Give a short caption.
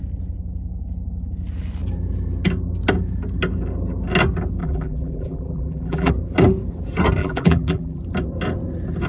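Tongue-and-groove pliers tightening a brass flare nut on a copper LP gas line: irregular metallic clicks and scrapes as the jaws grip and turn the fitting, over a steady low rumble.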